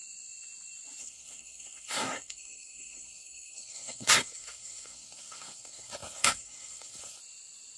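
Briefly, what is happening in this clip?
A steady, high-pitched insect chorus.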